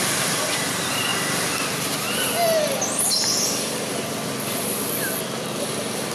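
Outdoor ambience: scattered short bird chirps over a steady background hum, with a couple of louder chirps around three seconds in.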